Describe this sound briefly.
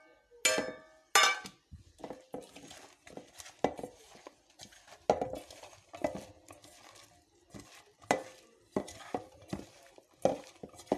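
Bitter gourd slices being mixed by hand with spice powders in a stainless steel pot: irregular knocks and scrapes of the pieces and hand against the steel.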